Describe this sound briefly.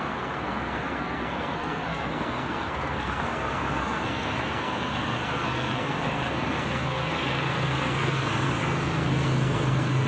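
Steady road traffic: cars, taxis and buses passing along a busy multi-lane city road, with a low engine hum under the tyre noise.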